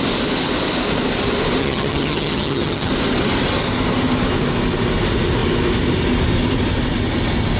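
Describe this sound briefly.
PKP Intercity passenger coaches rolling past: a steady rumble of wheels on the rails.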